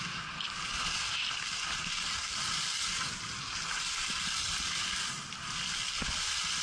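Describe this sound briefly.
Skis scraping and hissing over the snow during a downhill run.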